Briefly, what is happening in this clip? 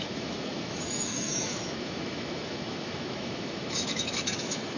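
Short, rapid chirping trills of about eight clicks each, from a small animal calling outdoors.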